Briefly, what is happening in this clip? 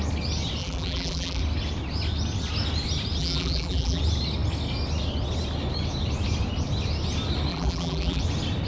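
A flock of brown-eared bulbuls calling together: a dense, continuous chatter of short, high chirps with no pause.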